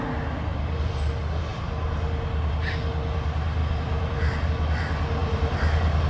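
Diesel locomotive approaching, its engine a low steady drone that grows louder toward the end. Faint bird chirps can be heard.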